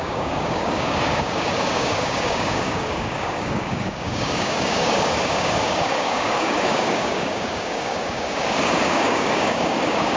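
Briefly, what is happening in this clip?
Small sea waves breaking and washing up a sandy beach.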